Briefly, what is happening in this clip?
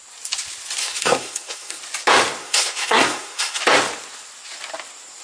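Wood being worked by hand with a cutting tool.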